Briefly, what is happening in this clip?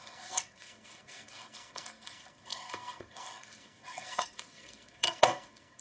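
Long kitchen knife slicing a cooked beef round roast on a wooden cutting board.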